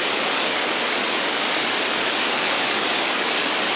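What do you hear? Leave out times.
Steady rush of river rapids, whitewater tumbling among boulders.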